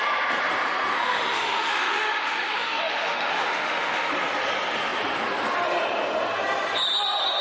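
Echoing voices of players and spectators in a sports hall during a futsal match, with the ball thudding on the court floor. Near the end a referee's whistle starts with a steady high note.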